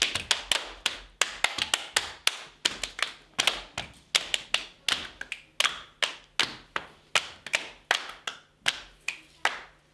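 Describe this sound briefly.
Body percussion.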